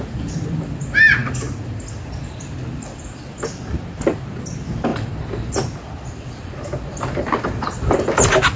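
Small songbirds calling at a fruit feeder: one loud arched chirp about half a second in, then scattered short chirps and clicks that grow busier and louder near the end.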